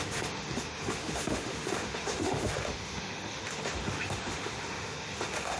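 Kittens' paws scrabbling and scuffing on a corrugated cardboard scratcher during play, a faint irregular patter of soft scratches and taps, with a few louder knocks in the first few seconds.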